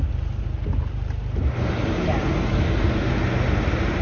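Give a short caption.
Inside a car stopped in heavy rain.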